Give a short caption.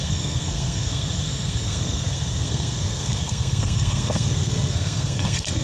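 Outdoor background: a steady low rumble and a steady high-pitched buzz, with a few sharp clicks and light rustles.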